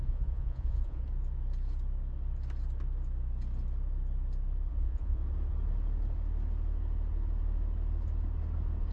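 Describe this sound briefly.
Caterpillar 3406B inline-six diesel of a cabover semi running under way, heard from inside the cab as a steady low drone with cab rattles and a few sharp clicks.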